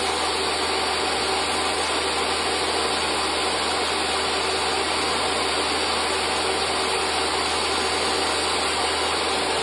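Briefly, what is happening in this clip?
Table saw running steadily with a steady motor whine, its blade raised full height to mill the back of a baseboard's coped end as the board is slid back and forth across it.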